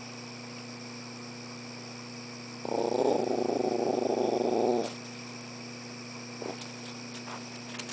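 A dog growling low at a toad, one rough growl of about two seconds starting about two and a half seconds in.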